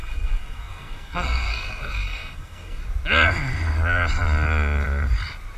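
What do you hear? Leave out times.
A rider going down a giant inflatable water slide.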